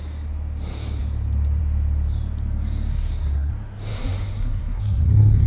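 A person breathing near a close microphone: two audible breaths, about a second and about four seconds in, over a steady low hum that swells near the end.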